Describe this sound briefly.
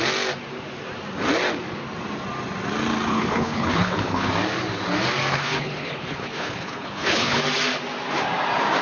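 Monster truck's supercharged V8 engine revving hard in repeated throttle bursts during a freestyle run, its pitch rising and falling with each burst.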